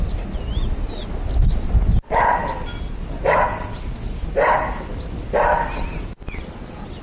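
A dog barking four times, about once a second, with birds chirping faintly in the background.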